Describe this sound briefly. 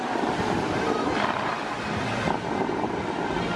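Bellagio fountain's water jets spraying and falling back into the lake: a steady rushing hiss of water.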